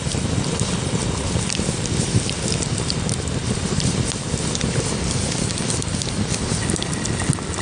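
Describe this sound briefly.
Wood campfire crackling, with many irregular sharp pops and snaps over a low steady hiss of burning wood.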